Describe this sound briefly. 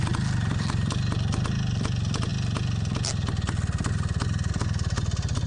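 Ural Tourist sidecar motorcycle's flat-twin engine running loudly close by.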